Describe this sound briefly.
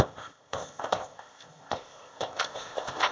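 Footsteps and scuffs on concrete close to the microphone, with a few sharp knocks as a football is set down on the ground.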